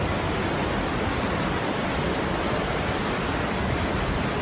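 A waterfall close by, heard from the rock overhang behind it: a loud, steady rush of falling water with no breaks.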